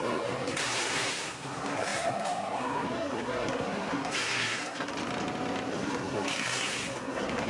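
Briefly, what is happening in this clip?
An engine running under changing load, its pitch rising slowly several times, with repeated bursts of harsh noise.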